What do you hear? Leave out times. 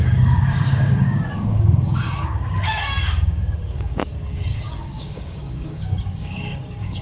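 Chickens calling and a rooster crowing.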